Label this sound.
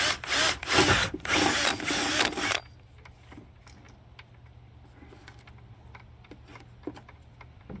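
drill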